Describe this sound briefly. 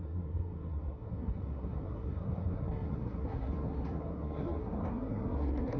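Alstom Citadis X05 light rail tram running and picking up speed.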